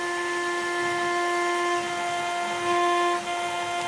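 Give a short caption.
CNC router spindle whining at a steady pitch as its bit carves a cylindrical acrylic rod, with a grinding cutting noise beneath. The sound briefly grows louder several times as the cutter moves along the workpiece.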